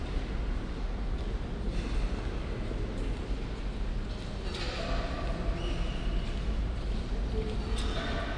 Paris, Saint Ambroise Church, end of a Mass
End of a Mass, inside church. Footsteps leaving.